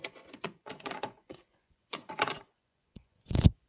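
Quick clusters of light plastic clicks and taps as small plastic toy pet figures are hopped along plastic toy-hotel furniture, then a single louder thump near the end.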